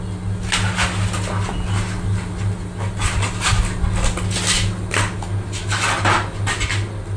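Scissors snipping through a sheet of embossed silver foil, a series of crisp irregular cuts and crinkles as the foil is cut and handled, stopping about a second before the end.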